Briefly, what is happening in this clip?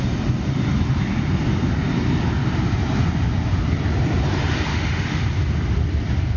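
Twin jet engines of a Monarch airliner spooling up for takeoff.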